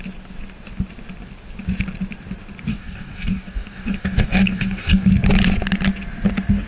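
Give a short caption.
Handling noise from a hand-held action camera.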